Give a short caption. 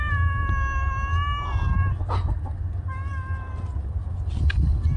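A cat meowing: one long drawn-out meow, a short one.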